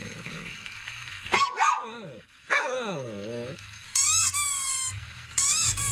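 Shih Tzu howling and whining: two drawn-out, wavering cries in the middle, then quick runs of high-pitched squealing yelps near the end.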